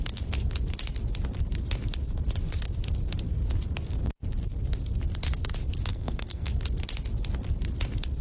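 Wood fire crackling in a fireplace: a dense, irregular run of sharp pops and snaps over a low steady rumble, dropping out for an instant about halfway.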